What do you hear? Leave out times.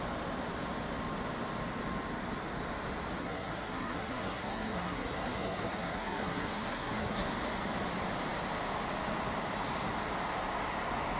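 N700-series Shinkansen bullet train passing through at high speed: a steady rushing of wheels on rail and air.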